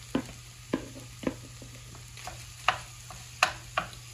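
Wooden spatula stirring and breaking up cold cooked rice in a frying pan, with irregular knocks and scrapes against the pan over a faint sizzle of carrots, onion and garlic frying in oil and butter.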